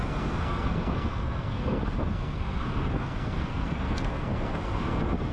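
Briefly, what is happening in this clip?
Motorcycle running at road speed, its engine hum under steady wind rush on the microphone and tyre noise.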